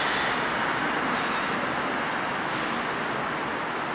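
Steady city road traffic noise, an even rumble and hiss with no distinct events.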